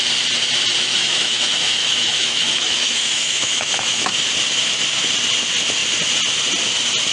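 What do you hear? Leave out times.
Table saw running steadily with a high whine.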